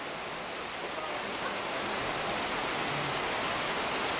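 River water rushing over rocks in the rapids, a steady hiss.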